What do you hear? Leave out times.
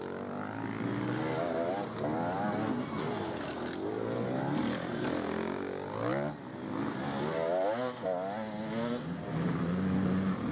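Off-road enduro motorcycle engines revving up and dropping back again and again, several bikes in turn.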